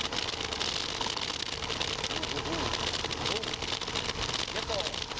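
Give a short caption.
Motorcycle engine running steadily at low revs while the bike creeps over loose, rocky dirt, with crackling noise over it.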